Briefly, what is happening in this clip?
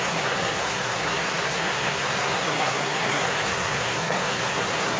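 Steady rushing of running water, even and unbroken, with a constant low hum underneath, typical of a koi farm's pond pumps and water flow.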